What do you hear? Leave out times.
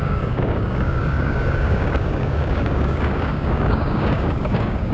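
Yamaha Aerox scooter's single-cylinder engine running steadily at a cruise of about 70–75 km/h, with heavy wind rushing over the microphone.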